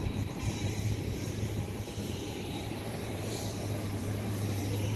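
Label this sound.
jet engine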